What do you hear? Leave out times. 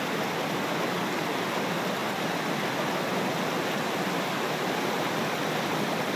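Shallow creek water running over a rocky bed: a steady, even rush.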